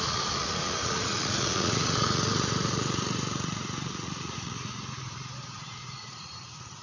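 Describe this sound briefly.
Motor traffic passing on an asphalt road.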